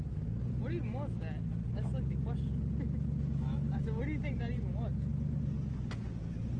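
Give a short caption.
Pickup truck engine running, heard from inside the cab as the truck drives off-road.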